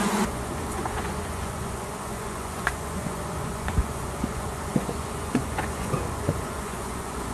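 Honeybees buzzing close by with a steady low drone that cuts off abruptly under half a second in. Then it falls quiet, with a faint low hum and a few light knocks.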